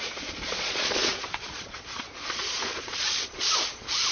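Fabric of a folding camping cot rustling and rubbing as it is handled and slid off the cot's poles during takedown, in a series of short swishes.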